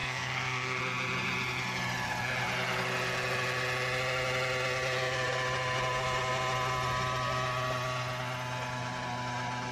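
Gas-engined 800-size Century RC helicopter in flight: a steady engine-and-rotor drone that swells louder toward the middle as it passes closer, then eases off.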